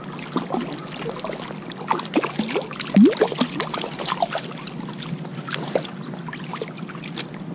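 A hooked stocked brown trout splashing in the water as it is brought in, a run of irregular splashes with the loudest about two and a half seconds in.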